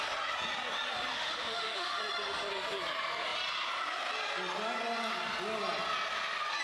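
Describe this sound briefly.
Crowd of spectators in a large sports hall, many voices talking and shouting at once.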